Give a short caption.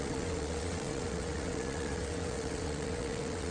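A boat's engine running steadily, heard from aboard: a constant drone with one steady mid-pitched tone over a low, evenly pulsing throb.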